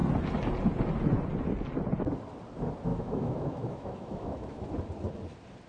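Thunder rumbling and crackling over steady rain, dying away over several seconds until mostly faint rain is left near the end.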